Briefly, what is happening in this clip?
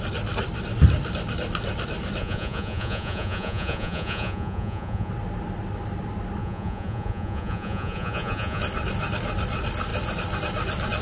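Fresh wasabi root rasped against a flat metal grater.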